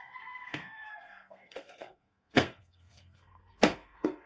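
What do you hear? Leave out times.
Hard plastic shoe-rack shelves and metal poles knocking and clicking as the rack is fitted together by hand, about seven sharp knocks spread through.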